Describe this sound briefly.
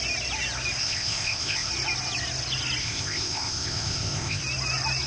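Outdoor dusk ambience.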